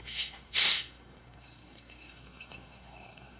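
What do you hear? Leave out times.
Carbonated soda poured from a plastic bottle into a glass, the stream splashing and fizzing, with a faint tone that rises slowly as the glass fills.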